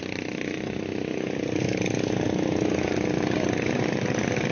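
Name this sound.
engine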